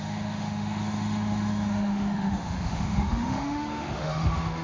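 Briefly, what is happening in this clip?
Large-scale model aerobatic plane's DA-200 four-cylinder boxer gas engine and propeller making a low pass.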